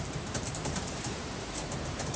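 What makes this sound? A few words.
clicking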